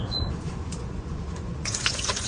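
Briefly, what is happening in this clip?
Small birds chirping in short repeated notes.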